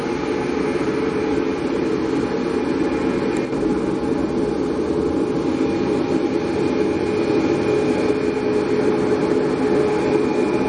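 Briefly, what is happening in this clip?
Cessna Caravan's single turboprop engine running at low taxi power, a steady whine over a hum.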